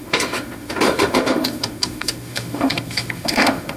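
Irregular clicks and light rattles of a wire guinea pig cage as a hand reaches in through it, with the loudest click about a second in.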